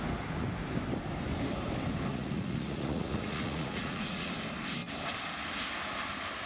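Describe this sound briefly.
Jet airliner engines running loud on the runway, in several clips cut together.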